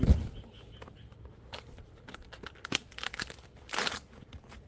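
Leaves and plant stems rustling and crackling in irregular bursts as undergrowth is pushed through and handled, with one louder crackling burst a little past the middle.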